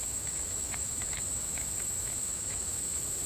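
Steady high-pitched insect chorus in late-summer woods, with a few faint scattered clicks.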